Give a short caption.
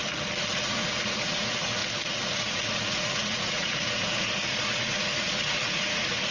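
Hanwoo beef steak sizzling steadily as it sears in a small rectangular pan over a gas burner.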